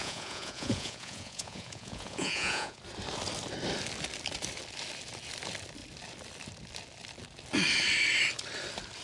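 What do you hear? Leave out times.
Irregular rustling, crinkling and scraping as a person crawls and shifts about in a cramped attic crawl space.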